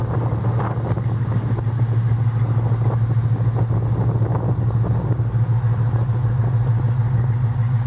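Chevrolet 350 small-block V8 of a custom 1952 Chevrolet 3100 pickup idling steadily, a low, even exhaust note.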